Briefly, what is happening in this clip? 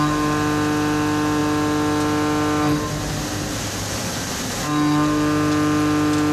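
CNC milling cutter working a steel block in repeated passes.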